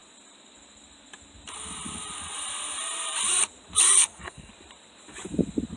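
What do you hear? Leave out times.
Cordless drill boring a hole into a car's plastic console trim.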